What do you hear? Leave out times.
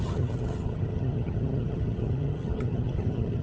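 Steady low rumble of a parked vehicle's engine idling, heard from inside the cab, with a few faint clicks.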